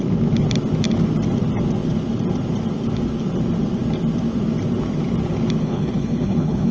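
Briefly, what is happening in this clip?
Car driving slowly on a rough, patched road, heard from inside the cabin: a steady low road and engine noise.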